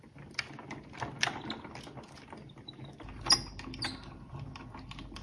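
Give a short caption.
Hand-cranked wooden automaton running, its wooden cams, gears and followers clicking and tapping irregularly as the figures move.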